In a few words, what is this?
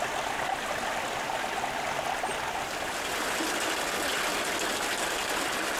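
stream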